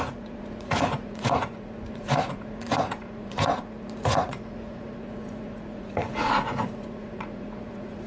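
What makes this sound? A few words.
knife chopping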